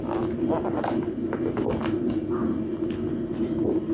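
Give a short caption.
Sheets of patterned scrapbook paper being leafed through and moved by hand: faint rustles and scattered soft taps of paper.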